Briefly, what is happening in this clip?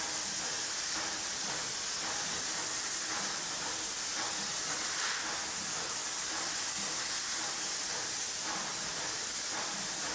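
High-pressure polyurea spray gun atomising coating in a steady, continuous hiss.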